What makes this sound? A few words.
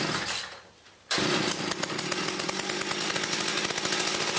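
chainsaw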